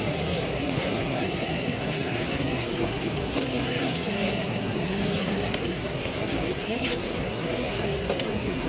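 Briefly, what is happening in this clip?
Steady rushing of a river flowing, with a few faint clicks over it.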